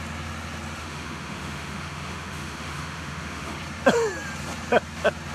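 A goat bleats once about three and a half seconds in, a short cry falling in pitch, over the steady drone of an idling engine. A few sharp clicks follow.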